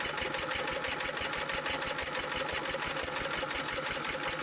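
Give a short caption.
Antique Cushman Cub throttle-governed, single-cylinder stationary gas engine running steadily on diesel fuel, its exhaust firing in a rapid, even beat.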